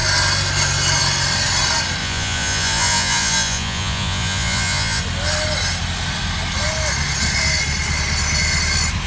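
Concrete saw cutting into a concrete driveway slab, scoring control joints, with a steady high grinding whine.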